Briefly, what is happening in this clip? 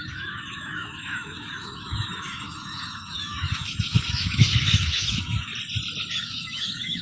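Birds chirping and calling on and on around a reedy lakeshore.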